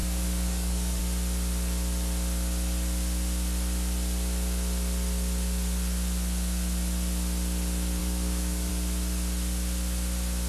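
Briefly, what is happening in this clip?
Steady electrical mains hum with its overtones over a layer of hiss, and nothing else: the empty soundtrack of a silent film.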